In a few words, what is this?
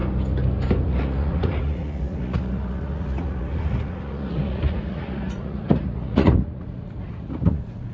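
machine hum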